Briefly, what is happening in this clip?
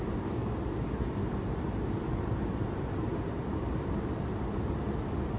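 Steady airliner cabin noise in flight inside a Boeing 787-8, an even low rush of air and engines.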